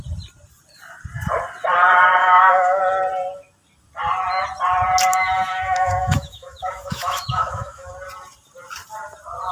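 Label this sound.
rooster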